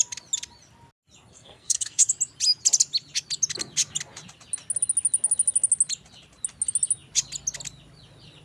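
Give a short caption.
Male Van Hasselt's sunbird (kolibri ninja) singing.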